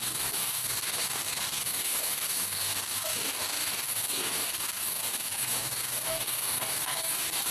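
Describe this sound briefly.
Catfish frying in hot oil in a cast iron skillet over a campfire: a steady sizzle.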